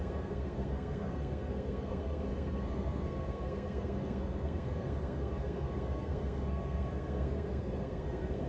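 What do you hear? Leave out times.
Steady cabin noise inside a Bombardier CRJ-700 regional jet in descent toward landing: a constant rush of airflow over a deep rumble, with a faint steady whine.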